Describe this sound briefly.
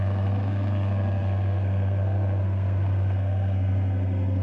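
Chrysler 300's Hemi V8 idling steadily through its exhaust just after a cold start, a deep even hum with no revving.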